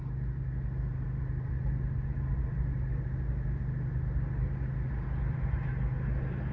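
Steady low drone of a car engine running at low speed, heard from inside the car's cabin.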